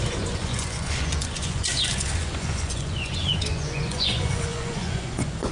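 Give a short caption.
Village outdoor ambience.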